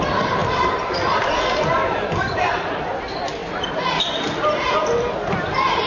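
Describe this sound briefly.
A basketball dribbled on a hardwood gym floor, with shouting voices echoing in the large gymnasium.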